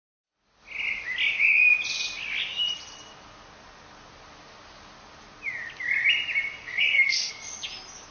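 Songbirds singing: a run of high chirps and whistles starting about a second in, a quieter lull, then a second run from about six seconds in.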